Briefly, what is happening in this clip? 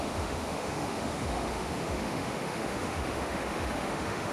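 Steady rush of a shallow creek running over stones.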